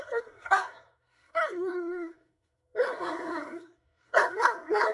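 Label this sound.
dog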